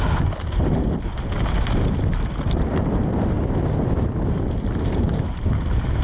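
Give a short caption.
Wind buffeting the GoPro Hero 3 Black's microphone as a Bergamont BigAir 6.1 downhill mountain bike runs fast over a dirt trail, with frequent rattling knocks from the bike over rough ground.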